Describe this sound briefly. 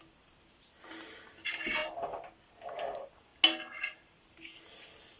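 Handling noise: a leather belt and leather ferro rod holders being moved about and slid across a stone board, with soft rubbing and a few light knocks.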